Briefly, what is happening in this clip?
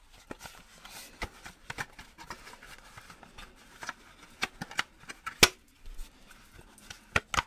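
Clicks, knocks and light rattles as a thin sheet-aluminium nose rib is handled and pulled out of its wooden form blocks.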